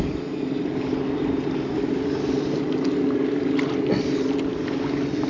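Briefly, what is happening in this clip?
A boat motor running with a steady, even hum.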